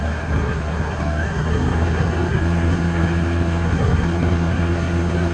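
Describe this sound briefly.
Yamaha Grizzly 450 ATV's single-cylinder four-stroke engine running steadily under way.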